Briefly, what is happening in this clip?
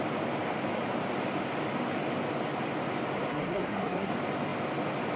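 A fire engine's diesel engine idling nearby: a steady, unchanging rumble.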